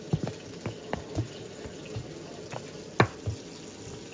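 A metal spoon stirring and scraping flour in a plastic bowl, giving scattered light taps and one sharper clack about three seconds in, over a steady hiss.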